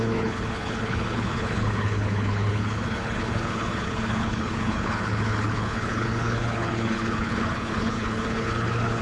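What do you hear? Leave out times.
Electric winch on a Ford Ranger winding in its cable to drag a stuck 4WD out of a creek crossing.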